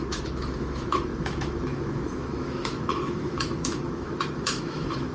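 Scattered light clicks and taps, irregular and like typing, of a screwdriver and fingers working on a plastic pistol grip as its screws are loosened. The sharpest click comes a little past four seconds in.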